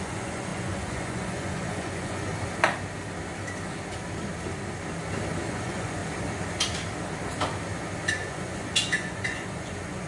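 A pan of squid adobo simmering over a steady low hum. There is one sharp clink of kitchenware about two and a half seconds in, then a run of light clinks over the last four seconds.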